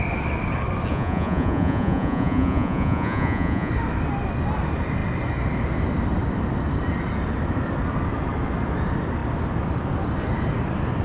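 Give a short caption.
Insects chirping in the surrounding trees: a rapid, evenly pulsing trill and a steady high buzz that run on without a break, over a low rumble.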